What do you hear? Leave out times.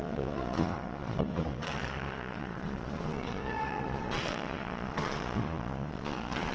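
Ice hockey play at rink level: skate blades scraping the ice and a run of sharp knocks and thuds from sticks, puck and boards, with voices calling out.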